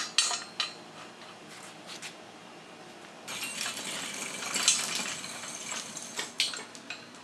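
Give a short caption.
Metal clinking and rattling as a steel hoist chain and hand tools are handled on a tractor engine.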